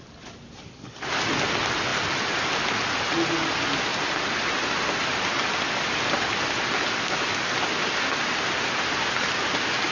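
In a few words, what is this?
rain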